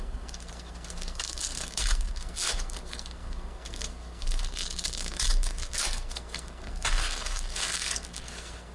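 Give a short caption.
Foil trading-card pack wrappers being torn open and crinkled, with cards handled and tapped onto stacks in irregular sharp clicks. A steady low hum runs underneath.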